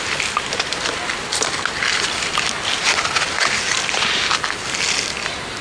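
Footsteps crunching irregularly over dry grass and loose stony ground, with scrapes and crackles, and two sharper clicks about two and nearly three and a half seconds in.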